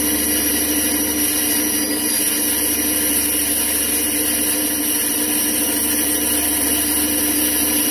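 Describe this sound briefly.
Bandsaw running steadily, its blade cutting through an aluminium disc, a steady motor hum under the high hiss of the cut.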